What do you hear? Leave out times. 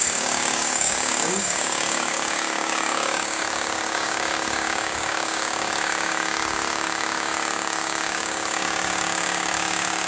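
Milwaukee K545S 1300-watt electric SDS-max breaker hammer running steadily while its chisel bit breaks up packed earth and stone, on its low setting.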